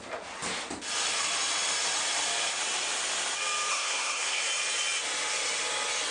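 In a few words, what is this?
track saw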